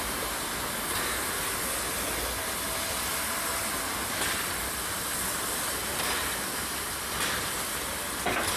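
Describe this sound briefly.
Standing steam locomotive of the Harz narrow-gauge railway, 99 7235-7, a metre-gauge 2-10-2 tank engine, hissing steadily as it vents steam.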